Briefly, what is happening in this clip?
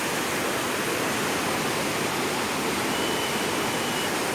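Steady, loud rushing noise with no rhythm or breaks.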